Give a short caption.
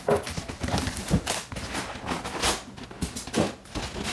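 A large cardboard box being opened and unpacked: packing tape slit with scissors, cardboard flaps and foam packing rustling, with scattered irregular knocks and thuds as the contents are handled.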